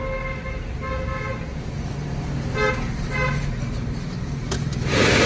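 Several short vehicle-horn toots over a steady low hum. About five seconds in, a loud even rush of air starts.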